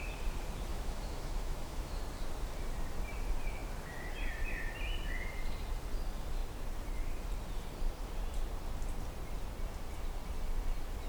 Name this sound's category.
Soundscapes > Nature